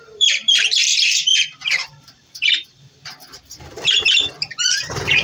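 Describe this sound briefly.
Budgerigars chirping in short bursts, with wings flapping as birds flutter and fly close by.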